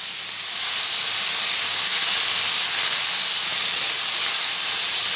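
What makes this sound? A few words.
frying potatoes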